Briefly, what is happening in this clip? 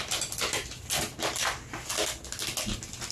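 Green flattened rice flakes being stirred and tossed in a bowl.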